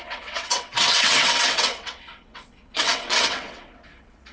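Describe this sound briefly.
Metal gate rattled at its latch in several bursts of rattling and clicking.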